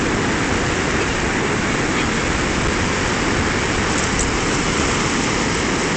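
Loud, steady rushing noise from wind on the microphone, mixed with ocean surf breaking on the beach.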